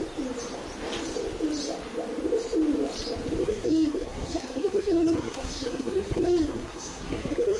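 Doves cooing, a steady run of short low notes about once or twice a second, with faint high chirps of small birds in between.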